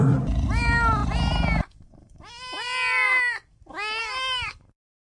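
Lion cubs mewing: cat-like calls that rise and fall in pitch, two short ones about a second in, then two longer, fuller calls.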